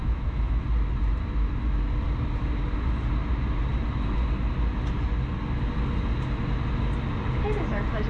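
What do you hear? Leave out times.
Airbus A220-100's Pratt & Whitney PW1500G geared turbofan engine in reverse thrust on the landing rollout, with a squeaky spooling whine from the reversers.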